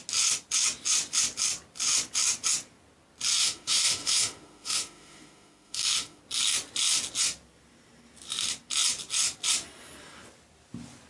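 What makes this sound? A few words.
straight razor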